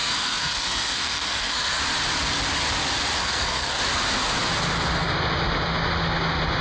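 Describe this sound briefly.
Steady rush of high-running water, swollen after days of heavy rain. First a river's flow surges across rapids.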